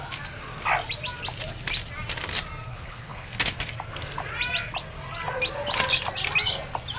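Poultry chirping and peeping in short, scattered calls, with occasional sharp clicks and scuffs over a steady low hum.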